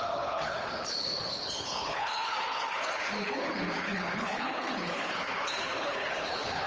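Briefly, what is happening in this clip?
Indoor basketball game sound: a basketball bouncing on the court amid a steady crowd of voices, echoing in a large hall.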